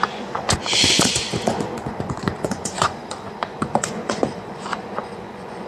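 Light, irregular taps and clicks of fingers on a handheld device for about five seconds, with a short hiss about half a second in.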